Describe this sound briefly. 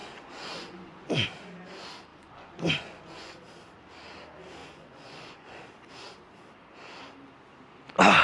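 A man breathing hard in quick, forceful huffs while pressing heavy dumbbells overhead.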